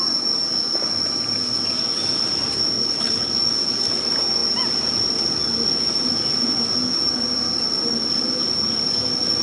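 Steady high-pitched insect drone over a constant outdoor hiss and low hum, with a few faint short chirps.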